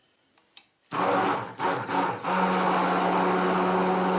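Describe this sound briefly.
An immersion (stick) blender knocks against the bowl.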